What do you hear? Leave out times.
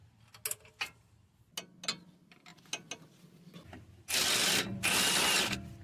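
Hand ratchet wrench with a 17 mm socket clicking in three quick bursts as it turns motor-mount nuts, with scattered single clicks and taps of the tool between the bursts.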